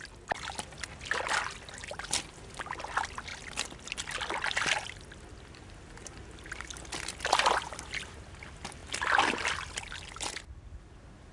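Hands splashing and scooping through shallow muddy water while grabbing fish by hand. The sound is a run of irregular wet splashes and trickles that stops abruptly near the end.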